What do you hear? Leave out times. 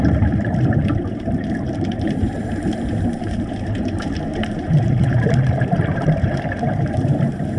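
Underwater sound of scuba diving.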